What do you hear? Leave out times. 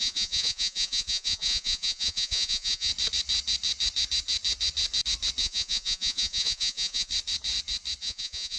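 An insect stridulating.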